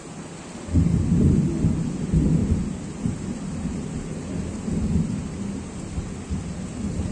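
Steady heavy rain falling on a wet street. About a second in, a long, low rumble of thunder breaks in suddenly and rolls on, swelling and fading.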